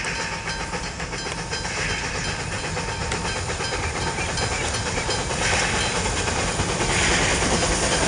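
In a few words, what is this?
steam locomotive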